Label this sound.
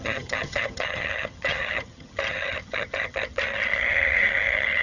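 walkie-talkie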